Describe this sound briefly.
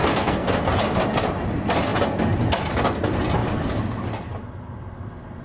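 A car's tyres rolling over the steel grating deck and plates of a car-carrier train wagon as it drives off, a loud, dense clatter and rattle.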